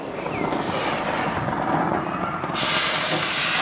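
Whole fish laid on the hot, freshly oiled cast-iron grate of a gas grill and sizzling. A softer hiss at first, then a loud sizzle sets in suddenly near the end as a fish meets the grate.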